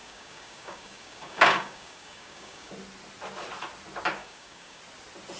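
Small wooden cubes being set down and stacked on a tabletop: a scatter of short wooden knocks and clicks, the loudest about one and a half seconds in and a quick cluster of three near the middle.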